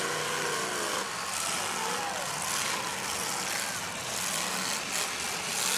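Several demolition derby cars' engines running and revving at once over a steady loud din, with a few sharp knocks around four and a half to five and a half seconds in as the cars hit one another.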